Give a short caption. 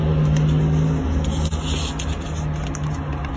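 Paper and card handled by hand: light rustling and scraping as the lyric sleeve and a small printed download card are touched and picked up.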